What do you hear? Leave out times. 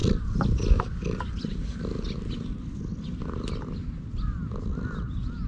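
Tabby cat purring steadily while being stroked, a sign that it is content.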